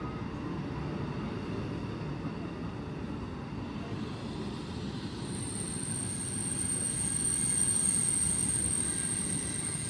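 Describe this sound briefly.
Whoosh high-speed electric train, a KCIC400AF trainset, pulling in alongside the platform with a steady low rumble of wheels and rushing air.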